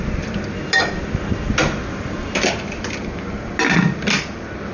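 A handful of sharp metallic clinks and clanks from a pressure cooker and its lid being handled and closed, the loudest pair close together near the end.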